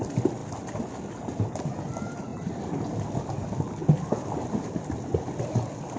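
Pool water splashing as swimmers kick and paddle, a steady wash of water with many irregular splashes.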